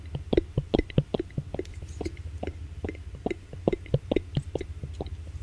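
Soft, irregular little clicks and ticks of a thin metal chain necklace being handled close to the microphone, several a second, over a low steady hum.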